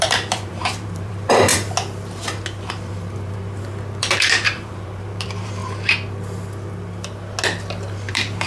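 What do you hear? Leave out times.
Metal spoon clinking and scraping against a glass jar and a stainless steel pan as mayonnaise-style dressing is spooned out, with scattered clatter of kitchen utensils.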